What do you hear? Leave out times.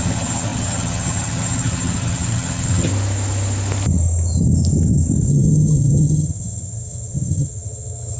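Steady high-pitched insect chorus in open pasture, over a low steady hum.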